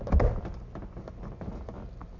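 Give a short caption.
Plastic clicks, taps and rubbing as a C5 Corvette sun visor is handled and fitted into its roof mount: irregular small knocks.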